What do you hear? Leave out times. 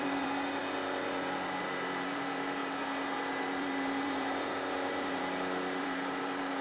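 ARES 100 home-type two-phase olive oil decanter centrifuge running steadily while processing olives.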